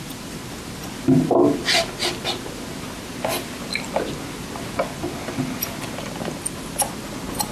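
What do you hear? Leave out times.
Grooming scissors snipping a small dog's leg hair: a scatter of faint, quick snips.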